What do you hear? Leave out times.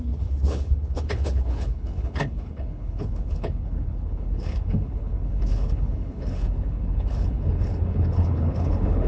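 Clicks and knocks of a hand oil-filler syringe being worked at a manual gearbox's fill hole while refilling it with gear oil.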